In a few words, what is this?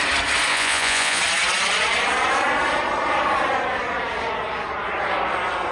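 model jet engine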